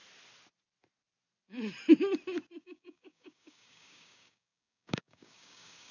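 A person laughing: a short voiced laugh, then a run of quick breathy pulses that fade out. A single sharp tap comes near the end.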